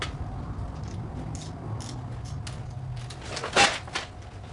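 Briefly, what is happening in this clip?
Socket wrench tightening a lower intake manifold bolt on a GM 3800 V6: scattered metal clicks of the ratchet and socket.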